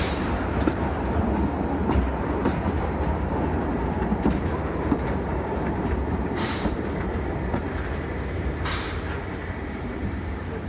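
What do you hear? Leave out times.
Narrow-gauge steam locomotive coming past.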